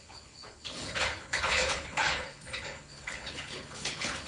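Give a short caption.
Scattered metal clanks, clicks and rattles, about half a dozen, from steel wheel dollies being set against a truck tyre and worked with a long handle.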